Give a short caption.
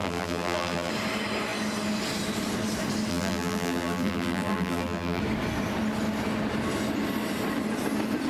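Double-stack intermodal freight train's container well cars rolling past: a steady, loud rumble of steel wheels on rail with an even low hum, and now and then a faint high squeal.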